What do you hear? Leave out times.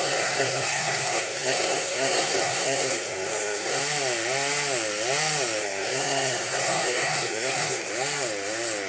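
Two-stroke chainsaw cutting into the trunk of a standing tree to fell it.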